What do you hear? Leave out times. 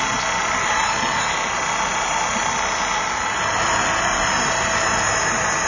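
Corded electric hair clippers running steadily as they shear through long hair, under a constant hiss.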